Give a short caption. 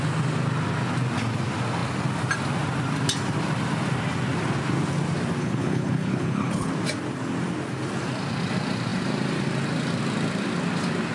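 Steady road traffic noise from a busy street, with a few short clicks scattered through it.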